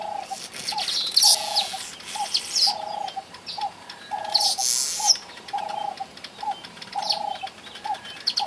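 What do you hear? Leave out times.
Birdsong.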